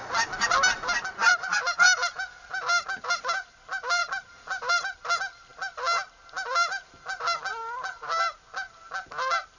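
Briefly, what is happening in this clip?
A flock of birds calling.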